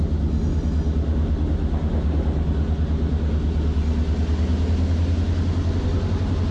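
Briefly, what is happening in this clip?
A CF7 diesel locomotive's EMD 567 two-stroke V16 prime mover running steadily under load as it works up a grade, heard close up from the sand filler hatch.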